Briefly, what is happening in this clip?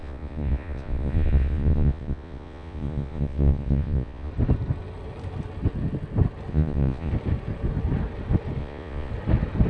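Wind buffeting the microphone of a moving e-bike, an uneven low rumble that swells and drops, with road traffic noise.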